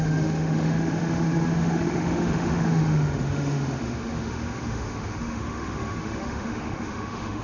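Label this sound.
garbage truck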